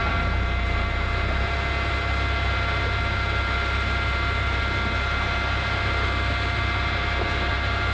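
Fishing boat's engine running steadily at idle: a constant low drone with a steady whine over it.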